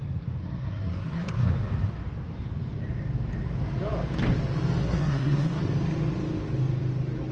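Truck engine running steadily with a low hum, a little louder in the second half, with two sharp clicks about one and a half and four and a half seconds in.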